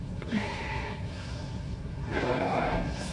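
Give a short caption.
A woman breathing hard under a loaded barbell during back squats: a few sharp, forceful breaths between reps.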